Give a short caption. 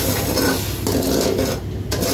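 Metal slotted spoon stirring and scraping against the bottom of a steel karahi of sugar and water on a gas flame, dissolving the sugar for syrup.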